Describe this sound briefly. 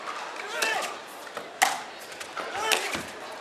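Pickleball rally.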